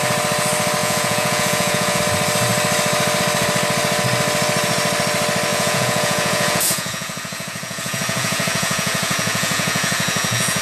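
A motor-driven machine running steadily, a loud, even hum with a fast pulse. About halfway through it briefly drops away for about a second, then picks up again.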